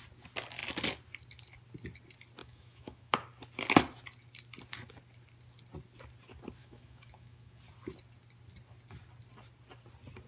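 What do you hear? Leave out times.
Pembroke Welsh corgi biting and tearing at the wrapping paper on a gift box: irregular rips, crinkles and crunches of paper and cardboard with short pauses between bouts.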